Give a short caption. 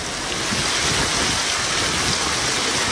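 Hail and rain pelting wet pavement: a dense, steady hiss with a few sharper clicks of single stones.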